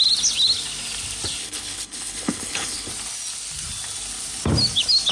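Sliced cucumber sizzling quietly in oil in a non-stick frying pan, with a few light spatula clicks. Near the end a loud knock and a low thud as the pan is handled and lifted off the gas hob.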